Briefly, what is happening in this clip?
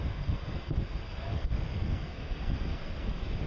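Wind buffeting the microphone over the steady wash of small ocean waves breaking and running up the beach. The noise is loud and heaviest in the low end.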